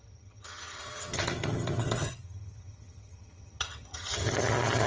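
Microwave oven transformer's high-voltage arc buzzing and crackling in two bursts of about two seconds each, over a loud transformer hum; a sharp snap starts the second burst.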